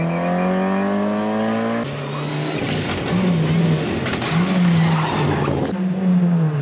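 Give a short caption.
Rally cars racing past one after another on a tarmac stage. The engines rev high and drop at each gear change, and the sound switches abruptly from one car to the next several times. Among them is a Mitsubishi Lancer Evolution.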